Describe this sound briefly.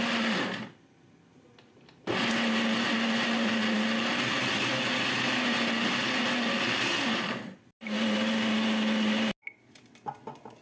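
Countertop electric blender grinding red chilies, shallots, lemongrass and other spices into a paste.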